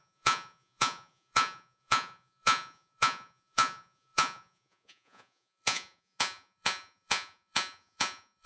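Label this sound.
hammer on anvil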